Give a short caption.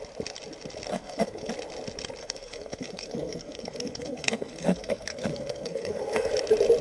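Underwater sound.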